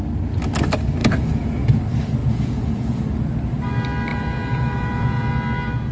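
A few sharp clicks about a second in as the car's ignition key is turned off in the steering-column lock, over a steady low rumble. Near the end a steady pitched tone sounds for about two seconds.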